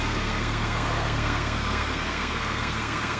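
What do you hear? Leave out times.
Hot-spring geyser spouting steam and water from an ice-crusted vent: a steady rushing hiss.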